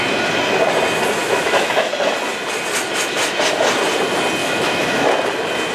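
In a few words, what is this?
freight train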